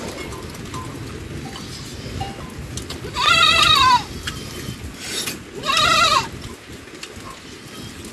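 Two high-pitched sheep bleats, about two seconds apart, each under a second long and rising then falling in pitch.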